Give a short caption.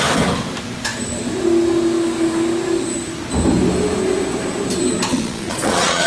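RAS Turbo Bend Plus sheet-metal folding machine being cycled from its foot pedal.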